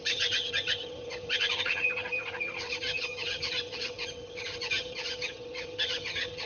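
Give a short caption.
Brown-headed parrot calling: rapid series of harsh, shrill squawking notes in bouts.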